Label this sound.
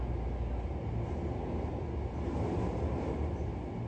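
electric train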